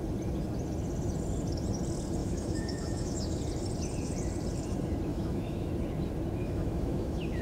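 Small birds chirping high and fast for a few seconds, then a single downward-sliding call near the end, over a steady low rumble of background noise.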